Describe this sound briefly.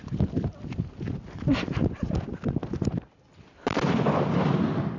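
A string of small coconut bombs (thengai vedi) exploding one after another.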